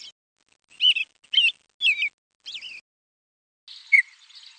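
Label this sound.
bird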